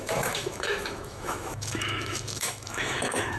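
Coil of aluminum bonsai wire being handled and pulled off: light metallic clinks and rustling, with a few scattered clicks and one sharper click a little before the end.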